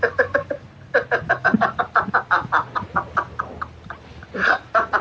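A man laughing hard in a long run of quick, rhythmic bursts, about five a second, with a short lull about four seconds in before a louder burst and more laughter.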